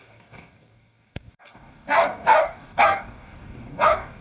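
A dog barking: five short, loud barks in the second half, after a single faint click.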